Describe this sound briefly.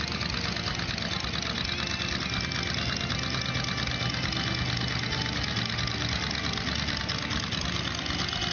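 Early-1960s Chevrolet 327 V8 with 11:1 compression and three two-barrel carburettors, in a 1923 Model T roadster pickup hot rod, running at a low idle with a loud, steady exhaust note as the car rolls slowly.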